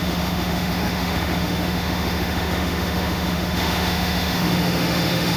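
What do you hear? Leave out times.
6.7 L Cummins diesel idling.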